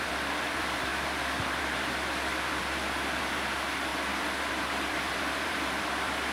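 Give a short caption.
Steady, even rushing noise with a low hum underneath, unchanging throughout, like a fan or air conditioner running.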